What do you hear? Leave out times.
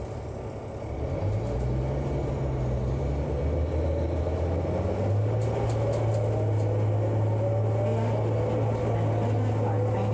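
Cummins ISL diesel of a New Flyer D40LF transit bus heard from inside the cabin, running steadily at idle.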